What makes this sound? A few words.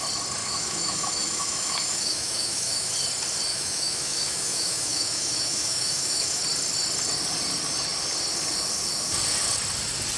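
insects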